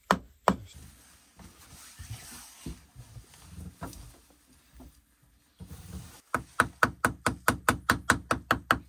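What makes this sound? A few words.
mallet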